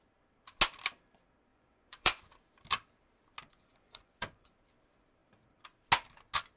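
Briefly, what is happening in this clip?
Handheld stapler snapping shut through folded book pages.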